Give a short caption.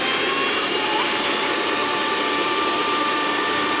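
Electric mixer grinder running with its steel jar, grinding a wet green masala paste.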